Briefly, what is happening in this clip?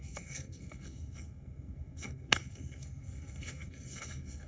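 Tarot cards handled and laid down one after another on a cloth: faint slides and rustles of card stock with a few sharp clicks.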